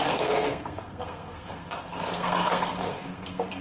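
Light-tack transfer paper being peeled back off a paint-mask film by hand, a papery rustling peel in two short spells, one at the start and another about two seconds in.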